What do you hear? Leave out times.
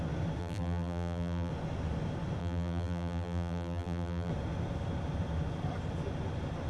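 Steady cockpit noise of an Embraer Phenom 100 light jet in flight on approach: airflow and its two Pratt & Whitney PW617F turbofan engines making a constant low rumble, with two faint clicks.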